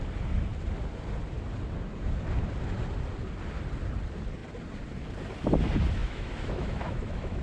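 Wind buffeting the camera's microphone, a steady, heavy rumble, with a brief louder burst about five and a half seconds in.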